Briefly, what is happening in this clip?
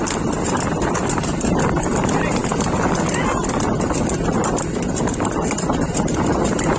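Hooves of a pair of racing bulls clattering on a paved road as they pull a bullock cart at a run, over a steady rumble.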